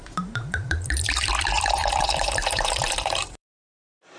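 Wine poured into a glass: a run of splashing drops, then a steady pour filling the glass, which cuts off suddenly about three and a half seconds in.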